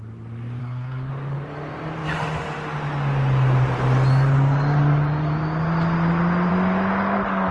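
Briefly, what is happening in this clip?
Ford Fiesta ST hot hatch driving past under power: its engine note climbs steadily as it comes closer and gets louder.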